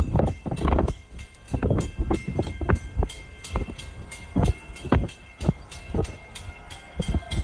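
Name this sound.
crossing bell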